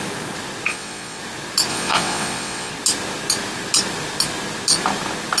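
Computer mouse button clicking, about ten faint, sharp clicks at irregular intervals, as the spot healing brush is dabbed onto spots one click at a time.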